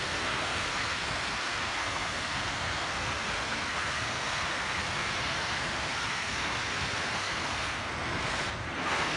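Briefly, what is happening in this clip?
Gas blowout burning at a land drilling rig: a steady, loud rush of gas jetting out and burning at the wellhead.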